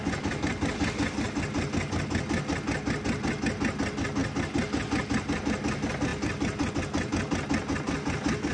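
Boat engine running steadily at low revs, with a regular pulse of roughly five beats a second.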